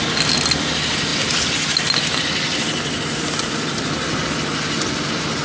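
Car engine idling steadily, running so the automatic transmission fluid level can be checked, with a few short metallic ticks and clicks from a ratchet on the transmission drain plug, including two sharp clicks about one and a half seconds in.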